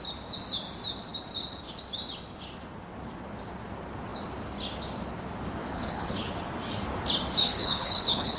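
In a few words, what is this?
bird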